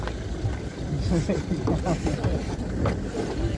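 The 1997 Toyota Cresta's boot lid is unlocked and opened, with short clicks of the lock and latch, the clearest near the end. Under it run a steady low rumble and faint background voices.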